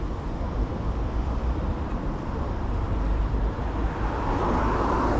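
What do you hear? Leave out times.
City street traffic and tyre noise on a wet road, heard from a moving bicycle, with wind rumbling on the microphone of a handlebar-mounted action camera.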